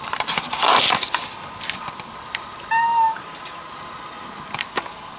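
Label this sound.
cat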